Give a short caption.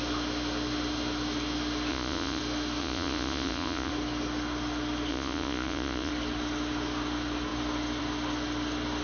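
Steady electrical hum of aquarium pump equipment running on a fry rearing tank, one strong steady tone over a low drone and a faint wash of water noise.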